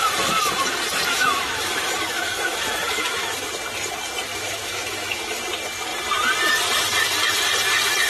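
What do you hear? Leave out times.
Creek water splashing and trickling as a Traxxas Summit RC truck wades through it, with the whine of its electric motor rising and falling with the throttle.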